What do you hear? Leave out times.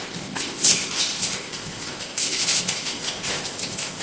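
Small dog's claws scrabbling and clicking on a plastic-mesh baby gate as it climbs up it, with the gate rattling.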